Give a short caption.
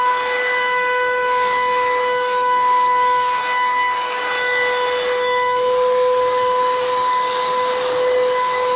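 High-speed router spindle of a woodworking moulding machine running under load as its profile bit cuts along a solid-wood board, bearing removed: a steady high-pitched whine over the hiss of the cut.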